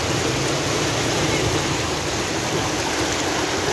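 Steady rush of churning, muddy water as the Bono tidal bore surges past.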